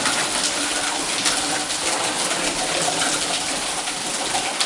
Mériel, France - Wandering Around the Source in a undergroud Quarry
Il y a une source dans les carrières abandonnées d'Hennocque, nous essayons de trouver notre chemin à travers les couloirs inondés.
Some of the tunnels of the abandonned Quarry Hennocque are flooded.
We are trying to find our way around the water source.
/zoom h4n intern xy mic